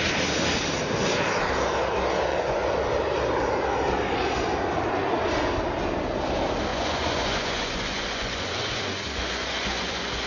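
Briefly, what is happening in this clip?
Radio-controlled model jet's KingTech K-170 turbine flying past.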